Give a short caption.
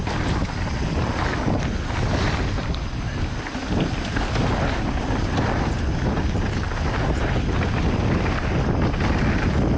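Wind rushing over the microphone as a mountain bike rides fast downhill, with continual knocks and rattles from the bike going over the rough trail.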